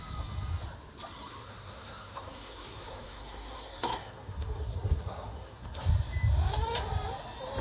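Powered wheelchair platform lift on the back of a van folding up and stowing itself: a steady electric motor whine with a sharp click about three and a half seconds in.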